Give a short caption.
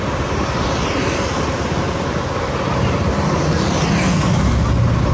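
Road and traffic noise heard from a moving vehicle, a steady drone of engine and tyres with other vehicles swishing past several times.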